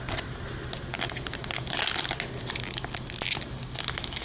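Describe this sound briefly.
Foil trading-card pack wrapper, a 2020 Panini Prizm football pack, being torn open and crinkled by hand.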